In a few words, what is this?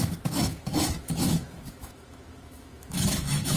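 hoof rasp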